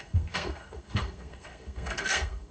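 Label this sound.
handling noise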